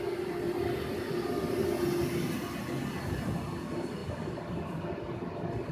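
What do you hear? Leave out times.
VR Sr3 (Siemens Vectron) electric locomotives hauling a freight train slowly past as it comes into the station.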